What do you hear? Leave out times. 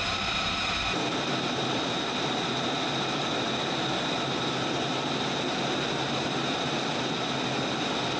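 F-35B's Pratt & Whitney F135 jet engine running at idle during a hot reload.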